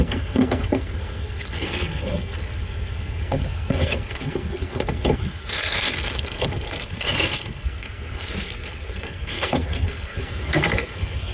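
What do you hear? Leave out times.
Scattered knocks, clanks and scrapes from handling gear and a metal step stool.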